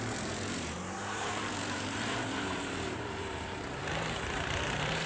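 ATV (quad bike) engine running under load as it drives through deep mud and up a bank, getting louder about three and a half seconds in.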